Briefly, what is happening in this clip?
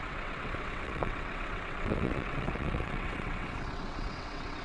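Tractor diesel engine running steadily while its three-point hydraulics raise a forklift carrying a pallet of concrete blocks.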